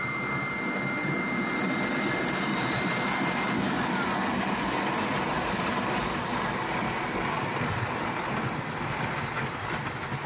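Fleischmann H0 model steam locomotive running past with its passenger coaches. A high, steady motor whine drops in pitch about three and a half seconds in as the train passes, over the rumble and clatter of the wheels on the track.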